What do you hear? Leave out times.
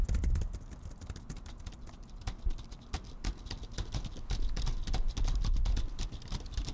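Typing on a laptop keyboard.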